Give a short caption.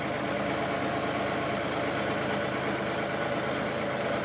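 An engine idles steadily under the steady rush of a gas torch heating a steel loader-arm pivot.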